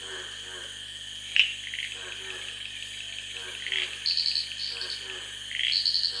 Koforidua, Ghana - Suburban Ghana Soundscapes 5: the Pond
A part of field recordings for soundscape ecology research and exhibition.
Rhythms and variations of vocal intensities of species in sound. Hum in sound comes from high tension cables running near the pond.
Recording format: Binaural.
Recording gear: Soundman OKM II into ZOOM F4.
Date: 22.04.2022.
Time: Between 00 and 5 AM.